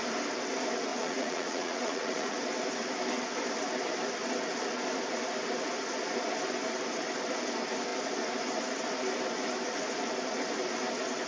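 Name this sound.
noise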